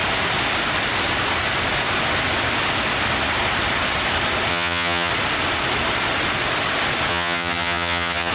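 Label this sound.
noise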